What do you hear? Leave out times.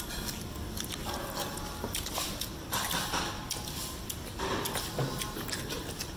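Scattered light clicks and clinks of chopsticks and tableware, over a steady low background noise.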